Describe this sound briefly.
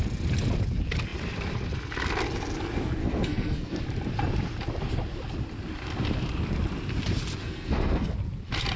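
Wind buffeting the microphone and the rumble of a mountain bike rolling fast down a dirt trail, with scattered clicks and rattles.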